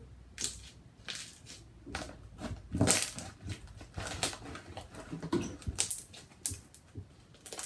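Soft purple slime made with glue and Dial soap being stretched, scraped up off the table and squeezed in the hands, giving a string of irregular wet squelches and crackling pops.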